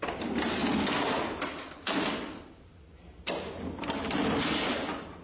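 Wooden drawers and compartments of an antique marquetry cabinet sliding open after the key is turned in its lock. About four knocks, each followed by a sliding rush of wood that fades over about a second.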